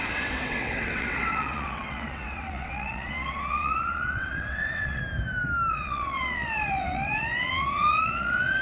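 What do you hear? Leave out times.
Scania P360 fire engine passing on an emergency run with its siren on the wail tone.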